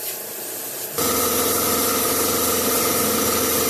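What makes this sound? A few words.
spray gun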